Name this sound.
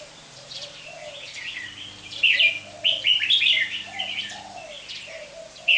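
bulbul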